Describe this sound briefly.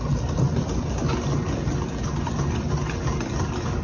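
Wire whisk stirring a wet batter in a glass mixing bowl, soft and irregular.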